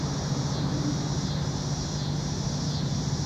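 Steady outdoor background noise: a constant low hum under an even high hiss, with no distinct events.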